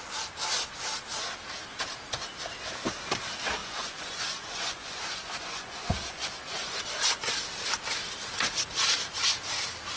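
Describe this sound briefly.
A bristle paintbrush stroked back and forth over planed wooden boards while spreading a wood finish: quick, scratchy rubbing strokes.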